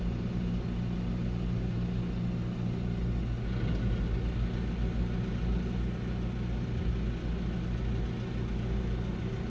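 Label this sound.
telehandler engine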